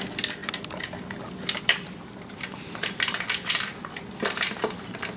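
A Doberman eating dry kibble from a plastic slow-feeder maze bowl: pellets clicking and rattling against the plastic ridges as it noses and chews them, in quick irregular clusters.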